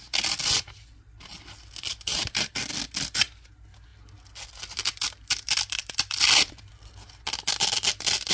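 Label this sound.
velcro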